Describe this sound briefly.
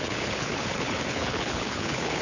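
Heavy rain falling steadily.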